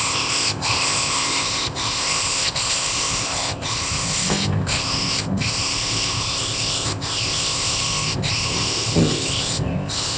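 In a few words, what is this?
spray can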